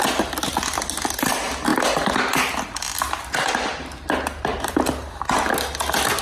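Clear plastic clamshell packaging being pried and bent open by hand, crackling and clicking irregularly several times a second, with the sharpest snap near the end.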